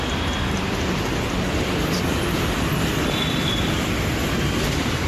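Steady, loud rushing outdoor noise with a rumbling, fluctuating low end.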